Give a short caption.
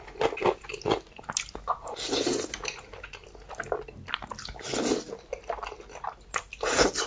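Close-miked eating of jjajangmyeon (black bean sauce noodles).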